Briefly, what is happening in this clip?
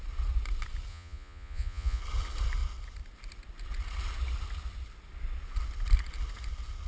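Wind buffeting a camera microphone while skiing downhill, a steady, uneven low rumble, with the hiss of skis sliding over packed snow.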